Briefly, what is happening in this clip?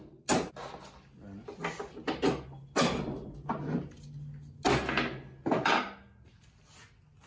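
Hammer tapping bolts down into holes in a wooden bed deck: about five sharp knocks.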